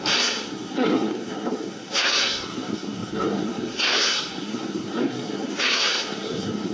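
Heavy, rapid breathing: four loud hissing breaths about every two seconds, with softer breaths between them.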